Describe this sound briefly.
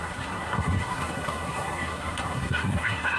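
A bamboo stick stirring sugar into water in a plastic bucket, with dull knocks and swishes as it works the mix to dissolve the sugar.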